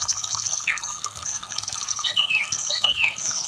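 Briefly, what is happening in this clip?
Brown-chested jungle flycatcher (sikatan rimba dada coklat) singing a fast, varied run of chirps, whistles and sliding notes over the steady rush of a flowing stream.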